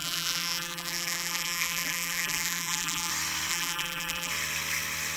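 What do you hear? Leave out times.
Gas hedge trimmer's small engine running steadily at high speed.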